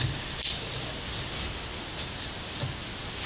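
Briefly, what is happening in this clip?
Dried bunny tail grass stems being handled over newspaper.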